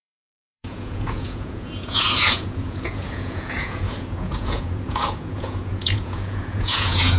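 Silicone spatula stirring and scraping through dry powder mix in a stainless steel bowl, giving a few short gritty scrapes. It starts after about a second of silence, and the loudest scrapes come about a second in and twice near the end. A faint low hum sits underneath.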